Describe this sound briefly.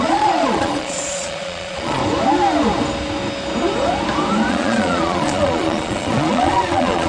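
Niryo One six-axis robotic arm's stepper motors whining as the joints move, the pitch rising and falling with each speed-up and slow-down, over and over through a repeated pick-and-place cycle. A steady hum runs underneath, with a few faint ticks.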